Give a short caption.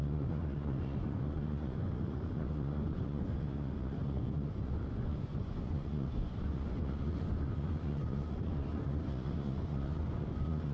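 Boeing 737-800's CFM56-7B jet engines running steadily on a crosswind final approach, heard from a distance as a continuous low noise mixed with wind on the microphone.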